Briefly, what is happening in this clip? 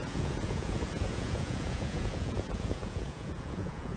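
Sea surf surging up a concrete slope and washing over a parked convertible, with heavy wind buffeting the microphone.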